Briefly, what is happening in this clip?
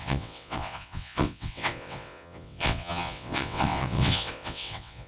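Sliding paper trimmer cutting a laminated plastic pouch: several sharp clicks from the cutter head and plastic.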